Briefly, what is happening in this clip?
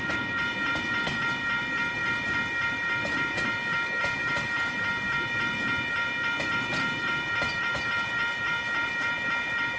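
Freight train wagons rolling steadily across a level crossing, wheels clattering over the rail joints, while the crossing's warning bell rings continuously over them.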